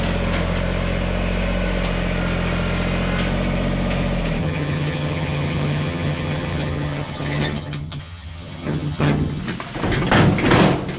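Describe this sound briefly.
A compact tractor's engine runs steadily as the tractor drives.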